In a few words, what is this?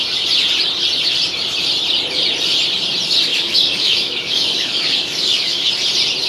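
sparrow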